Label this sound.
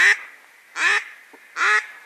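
duck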